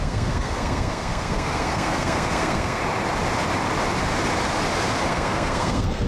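Waterfall's falling water giving a steady loud rush, with wind buffeting the microphone in uneven low rumbles. The hiss brightens about two and a half seconds in and turns duller shortly before the end.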